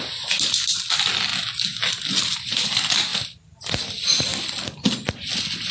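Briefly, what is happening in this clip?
Plastic wrapping and packing tape on a parcel crinkling and tearing as it is cut open, with many sharp little clicks.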